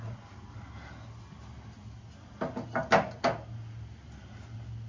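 A short run of four or five quick knocks and clatter, as of objects being handled, about three seconds in, over a steady low hum.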